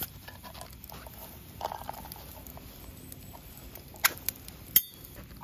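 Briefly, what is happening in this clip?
A ring-pull can of sweetcorn being opened and handled over a campfire: a few sharp metallic clicks and taps.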